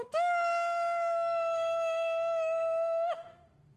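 A horn blown as a summons: a brief opening note, then one long, steady, loud blast of about three seconds that bends up slightly as it cuts off.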